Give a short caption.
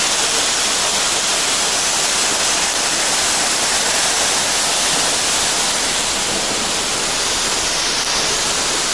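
Steady, even rushing of running water, unbroken throughout.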